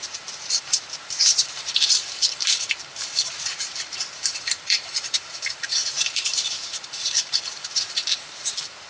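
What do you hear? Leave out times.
Colored copy paper crinkling and rustling as fingers fold it and press creases into a small origami model. The crackles come irregularly, with a few sharp clicks.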